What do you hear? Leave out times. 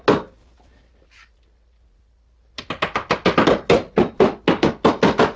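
Hammer tapping small trim clips down into a Triumph Spitfire's body: three taps, a pause.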